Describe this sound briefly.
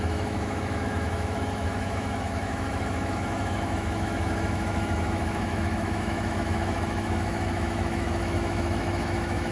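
Front-loading washing machine spinning its drum: a steady low rumble with a motor hum that climbs slowly in pitch and grows a little louder as the spin speed builds.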